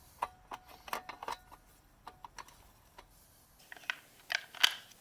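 Clicks and scrapes of an air-conditioner disconnect's pull-out block being pushed back into its metal box. After about four seconds, a plastic handheld remote control with batteries fitted is handled, giving a few sharper clicks, the loudest near the end.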